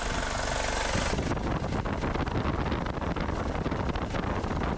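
2003 Ford Ranger's diesel engine idling steadily with an even clatter, heard up close in the open engine bay, its viscous fan and new auxiliary belts turning on the replacement crankshaft pulley. The belts are running true, with no squeal.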